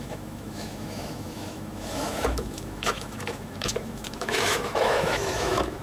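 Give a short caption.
Hands handling pieces of brown bridle leather and tools on a cutting mat: rustling and scraping as the leather is slid and moved, with scattered sharp taps and clicks from tools being put down.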